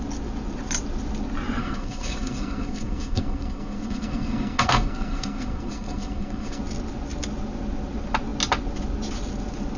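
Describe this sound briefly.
Scattered small clicks and taps of an IC insertion tool and DIP chips being handled and pressed into sockets on a circuit board.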